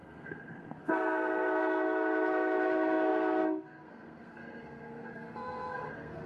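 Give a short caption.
Florida East Coast Railway diesel locomotive's air horn sounding for a grade crossing.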